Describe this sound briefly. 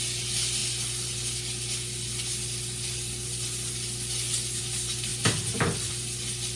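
Sausage sizzling steadily in a frying pan over a low steady hum, with a plastic spatula stirring and scraping the pan and a few short knocks against it.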